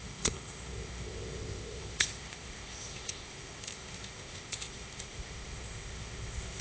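Metal camping cookware being handled: two sharp clinks, about one second and two seconds in, then a few lighter ticks as steel mugs and pot pieces knock together.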